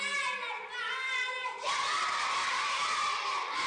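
A group of boys chanting and shouting together with raised voices. About two seconds in, the shouting swells into a louder, fuller group cry.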